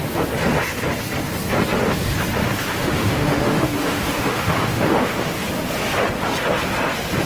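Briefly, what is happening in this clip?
High-pressure washer jet spraying water onto the mud-caked steel chassis and wheel arch of a small Isuzu dump truck: a steady rush of spray and splatter on metal, dipping and swelling as the jet moves.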